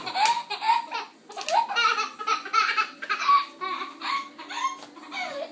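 Toddler laughing hard in a run of repeated bursts, loudest right at the start.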